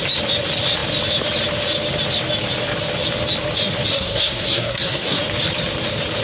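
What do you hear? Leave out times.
Rain pattering steadily on a tent, with a fast, high pulsing trill throughout.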